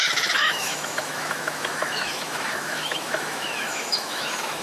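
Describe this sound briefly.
Acorn woodpeckers calling.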